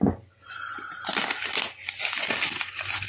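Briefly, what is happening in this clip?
A white plastic mailer being slit open with a box cutter: two sharp clicks.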